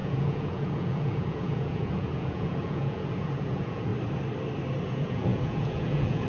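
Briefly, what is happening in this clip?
Car driving on a wet highway, heard from inside the cabin: a steady drone of engine and tyre noise on the wet pavement.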